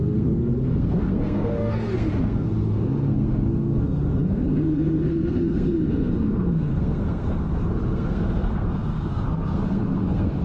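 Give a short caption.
Wind rushing over the microphone while riding, with motor-vehicle engines running alongside. Their pitch climbs and falls a few times as they rev up and ease off.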